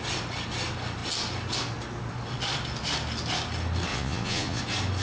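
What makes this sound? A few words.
hoof rasp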